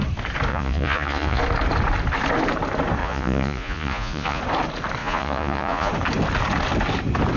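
Mountain bike ridden over a rocky trail: the bike rattling and the tyres crunching on stones in a dense run of knocks and clicks, over wind rumbling on the microphone.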